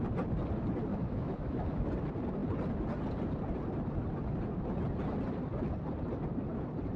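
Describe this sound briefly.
Steady low rumble of a vehicle on the move, tyre, engine and wind noise blended together with no distinct events.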